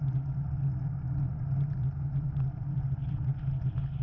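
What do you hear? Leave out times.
Motor vehicle engine running at a steady speed, with road and wind rumble on a mounted camera.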